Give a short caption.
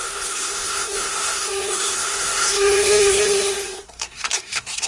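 An electric power tool running steadily with a rasping, grinding sound as it works the piece.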